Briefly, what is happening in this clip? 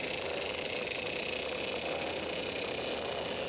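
Rotax two-stroke kart engine heard onboard while racing, its pitch dipping into corners and rising again as it accelerates out.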